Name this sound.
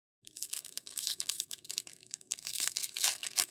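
pack wrapper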